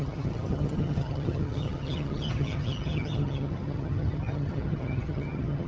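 Wind noise on the microphone, with a bird chirping a quick run of short, high notes from about two seconds in and a few fainter single chirps later.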